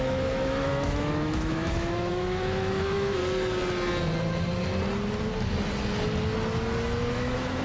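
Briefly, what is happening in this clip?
BMW S 1000 RR sport bikes' inline-four engines running at high revs at racing speed, several at once, their pitch climbing slowly and dipping again as they accelerate and shift through the bends.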